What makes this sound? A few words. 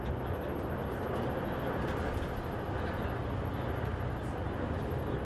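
bus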